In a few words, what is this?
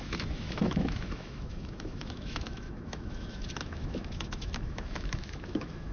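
knocks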